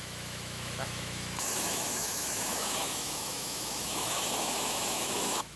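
A pressure washer's engine running steadily; about one and a half seconds in, a hissing spray of water starts and runs for about four seconds, then cuts off abruptly.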